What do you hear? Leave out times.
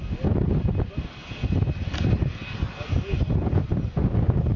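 The twin General Electric F404 jet engines of a McDonnell Douglas CF-18 Hornet run with a low rumble as the fighter rolls along the runway, with gusts of wind on the microphone.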